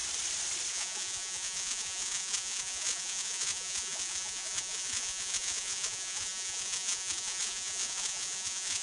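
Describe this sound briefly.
Garden waterfall: a steady rush of falling water, even and unbroken.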